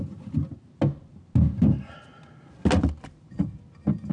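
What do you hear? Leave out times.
A run of knocks, thuds and clunks from doors and objects being handled in a kitchen, including a refrigerator being rummaged through and a metal pitcher handled.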